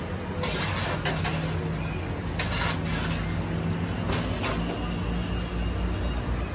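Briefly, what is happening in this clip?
Street ambience: a steady low traffic rumble, with a few short, sharp noises breaking through over it.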